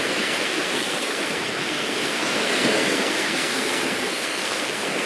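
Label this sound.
ocean waves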